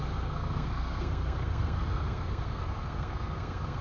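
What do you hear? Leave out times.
Heavy diesel machinery running steadily: a deep engine drone from the excavator and dump trucks.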